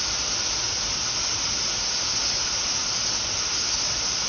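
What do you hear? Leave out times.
Waterfall splashing steadily, overlaid by a continuous high-pitched buzzing of summer cicadas; the sound stays even throughout.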